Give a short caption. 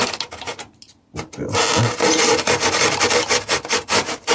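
Polystyrene foam block being cut, a scratchy rasping in long runs of rapid back-and-forth strokes separated by short pauses.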